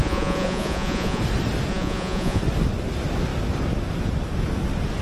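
Sea surf washing against a rocky shore, with wind buffeting the microphone in a steady rush.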